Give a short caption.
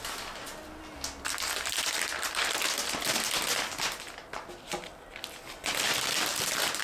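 Clear cellophane wrap crinkling as it is handled and folded around a wreath of fresh greenery. It comes in two long stretches of rustling with many small crackles.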